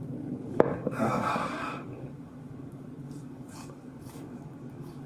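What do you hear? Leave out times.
Chopsticks and dishes clinking lightly at a table.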